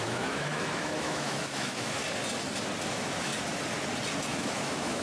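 Floodwater rushing steadily across a road, a dense even noise, with a few short sharp sounds in the middle.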